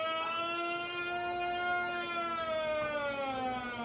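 Vekoma Boomerang coaster's lift drive whining as it hauls the train up the spike. One long, even tone rises slowly in pitch, peaks about halfway through, then falls away.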